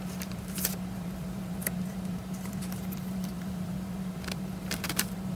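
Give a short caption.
Clear plastic bags and paper die-cuts being handled: repeated crinkling and rustling with short sharp crackles throughout.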